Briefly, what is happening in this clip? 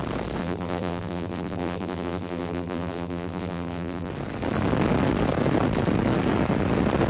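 Space Shuttle Columbia's rocket roar during ascent, from its solid rocket boosters and main engines: a steady, even rumble heard from a distance.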